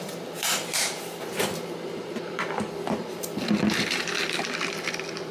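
A series of light clicks and taps from objects being handled: two sharp ones about half a second in, a few single ones after, then a short cluster of clatter about three and a half seconds in.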